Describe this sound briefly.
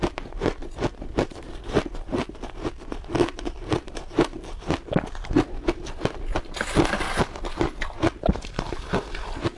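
Close-miked crunching and crackling of frozen purple shaved ice being bitten and chewed, a dense run of crisp crackles.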